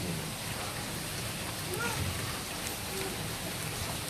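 Steady hiss of background noise with faint voices in the distance.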